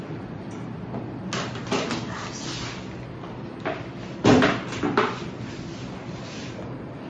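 A few knocks and clatters: a small cluster early on and the loudest knock a little past halfway, with another just after it.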